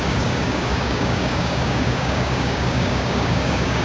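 Steady background noise with a low hum underneath, and no distinct events.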